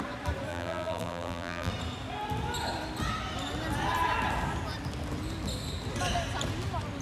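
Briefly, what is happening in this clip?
A basketball bouncing on a hardwood gym floor during a youth game, with players and spectators calling out throughout.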